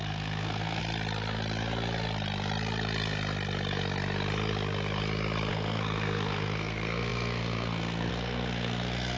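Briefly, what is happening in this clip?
Tractor diesel engine running hard at high revs with a steady, loud note while its rear wheels spin in loose soil.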